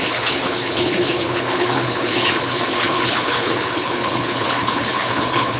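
Top-loading washing machine filling, a steady rush of water pouring into the drum with a faint steady hum beneath it.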